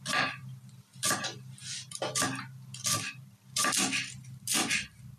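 Kitchen knife chopping scallions on a wooden cutting board: a sharp knock about once a second, eight or so in all, over a faint steady low hum.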